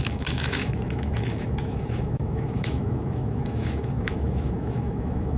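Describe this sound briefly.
A slice of sourdough bread torn apart by hand.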